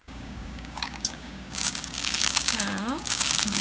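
Thin clear plastic bag crinkling and crackling steadily as it is handled, with many small crackles.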